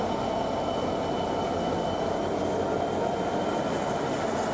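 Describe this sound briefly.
GBRF Class 66 diesel locomotive's two-stroke V12 engine working as it hauls a rail head treatment train slowly through the station.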